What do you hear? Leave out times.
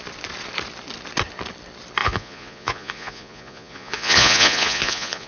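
A digging hoe chopping into leaf-covered forest soil while roots are dug: a few scattered strikes.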